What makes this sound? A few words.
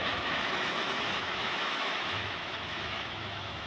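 pouring peanuts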